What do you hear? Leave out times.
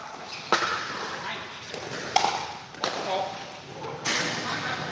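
Pickleball paddles hitting a hard plastic ball during a doubles rally: sharp pops at irregular intervals, some close together in quick exchanges. Voices of players and people nearby talk throughout.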